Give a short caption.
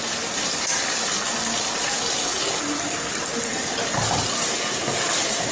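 Marinated mutton pieces shallow-frying in oil in a granite-coated pot: a steady sizzle.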